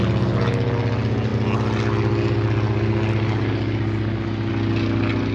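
Piston engine and propeller of a biplane flying overhead, a loud steady drone with a fast even pulse.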